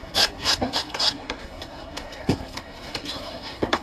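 Knife blade scraping along the skin of a cobia on a wet stone slab, a run of quick rasping strokes, then two heavier thumps, about two and a half seconds in and near the end, as the fish is handled.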